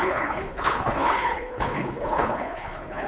Via S. Serafino da Montegranaro, Ascoli Piceno AP, Italia - Indiana Tones -CECI 3A
Soundscape Project at school. In classroom. Ambient. Edirol R-09HR